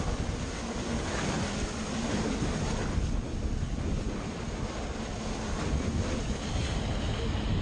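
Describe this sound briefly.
Yamaha WaveRunner personal watercraft running at speed on open sea: heavy wind buffeting on the microphone and rushing spray, with a steady low engine drone underneath.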